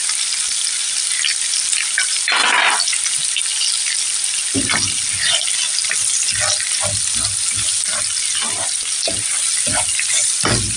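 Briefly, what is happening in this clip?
Oil frying in a pan with green onion, garlic and spices, a steady sizzle.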